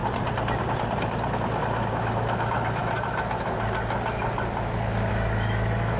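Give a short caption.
Heavy diesel earthmoving machinery running steadily: a deep engine drone with a continuous rattling clatter, the engine note shifting a little a few times.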